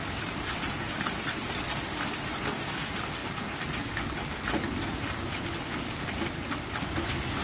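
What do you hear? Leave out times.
Steady rain falling on a puddle and wet concrete pavement: many small drop hits over an even hiss.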